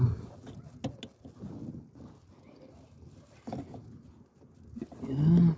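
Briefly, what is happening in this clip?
Hands working parts in the cramped space under a car's dashboard: scattered clicks and light taps.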